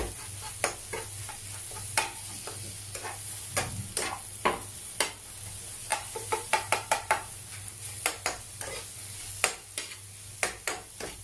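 Egg bhurji (scrambled eggs with onion and tomato) sizzling in a non-stick frying pan while a spatula stirs and scrapes it, with irregular clicks and taps of the spatula against the pan.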